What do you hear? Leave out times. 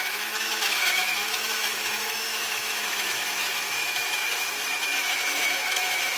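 Small countertop electric blender running steadily, blending an avocado shake, with a high whine over its motor noise.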